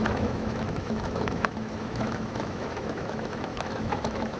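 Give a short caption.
Heavy supercell thunderstorm rain beating steadily against a window, with many scattered sharp drop ticks.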